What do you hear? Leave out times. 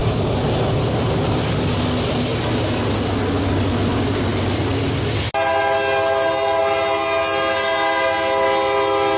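Diesel locomotive air horns.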